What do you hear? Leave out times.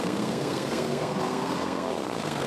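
Several demolition derby pickup trucks' engines revving up and down over one another as they ram and push.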